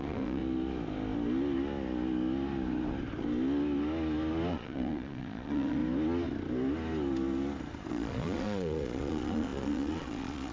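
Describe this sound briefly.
2024 KTM 300 TBI, a 300 cc fuel-injected two-stroke dirt bike engine, revving up and down under throttle while riding.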